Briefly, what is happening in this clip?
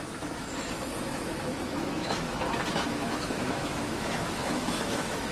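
Hand pallet truck under a heavy loaded pallet, its wheels rolling over rough concrete with a steady rumble and light rattling clicks.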